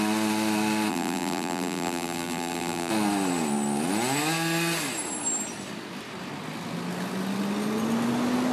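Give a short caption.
Chainsaw cutting into a large hardwood trunk.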